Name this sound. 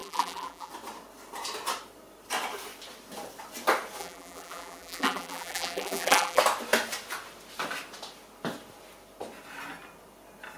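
coffee machine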